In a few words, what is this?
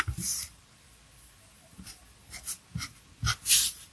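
marker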